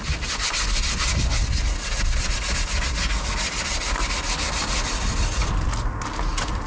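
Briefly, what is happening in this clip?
Hand scuffing of the van's grille with a Scotch-Brite pad and scuff paste, keying the surface for primer.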